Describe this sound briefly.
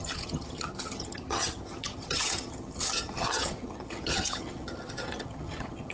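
Metal spoons and forks clinking and scraping against plates as two people eat, in short irregular clinks.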